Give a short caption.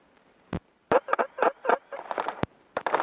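Light aircraft's piston engine being started.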